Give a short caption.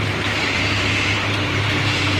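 A motor or engine running steadily with a low, even hum.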